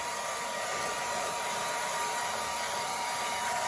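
Hand-held blow dryer running steadily while drying a wet dog's coat: an even rush of air with a constant whine.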